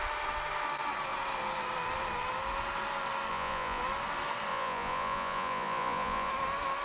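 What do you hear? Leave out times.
Battery-powered Husqvarna chainsaw's electric motor and chain whirring steadily at a low level as it cuts through 4x4 lumber. Its whine dips slightly in pitch several times as the chain loads up in the wood.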